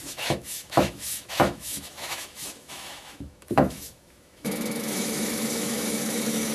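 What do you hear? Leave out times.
A metal spoon scraping and tapping against a plastic powder cup while coating powder is stirred, a run of short scrapes.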